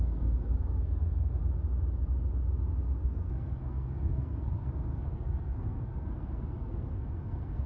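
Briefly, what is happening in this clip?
Steady low rumble of a Toyota car's engine and tyres on the road, heard from inside the cabin while driving at highway speed.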